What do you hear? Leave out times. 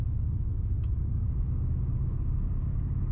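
Interior sound of a 1980 Pontiac Trans Am with the turbocharged 4.9 V8 under way: a steady low engine rumble mixed with tyre and road noise.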